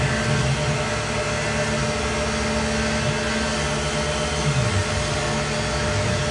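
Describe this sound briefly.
Tormach 1100 CNC mill's spindle running and end mill cutting metal under flood coolant.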